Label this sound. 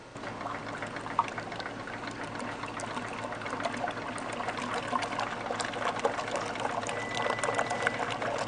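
liquid pouring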